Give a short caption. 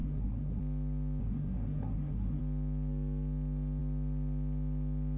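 Steady low electrical hum, like mains hum picked up in the recording.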